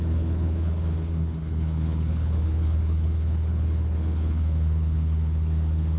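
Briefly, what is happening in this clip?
Piston engines and propellers of a light twin-engine airplane running steadily at takeoff power, heard from inside the cabin through the takeoff roll and climb-out.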